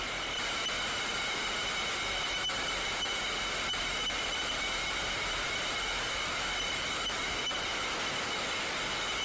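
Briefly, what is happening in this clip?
Experimental noise drone: a dense, steady wall of hiss with several high held tones on top and a few sharp clicks scattered through it, with no beat.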